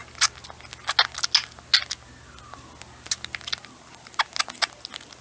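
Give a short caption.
Baby squirrel suckling from a plastic feeding syringe.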